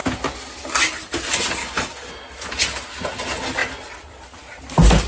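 Handling noise from unpacking a boxed replacement ignition module: cardboard rustling and light knocks, then one loud thump a little over four and a half seconds in.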